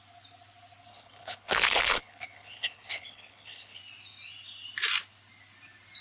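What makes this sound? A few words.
crack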